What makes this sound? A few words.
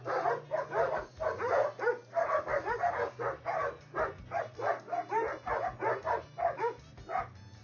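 dog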